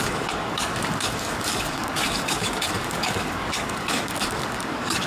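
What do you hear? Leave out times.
A metal fire tool knocking and scraping through burning wood and coals in a steel fire pit, an irregular run of sharp clinks and knocks.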